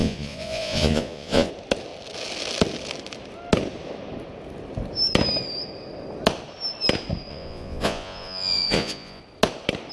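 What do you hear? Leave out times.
Fireworks going off: a rapid, irregular string of bangs and pops.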